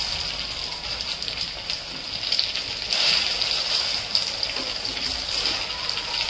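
Potato-stuffed bread rolls shallow-frying in hot oil in a nonstick pan while they are turned with a slotted spatula. The oil gives a steady sizzle with small crackles and spits, swelling briefly about three seconds in.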